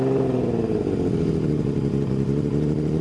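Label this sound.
motorcycle engine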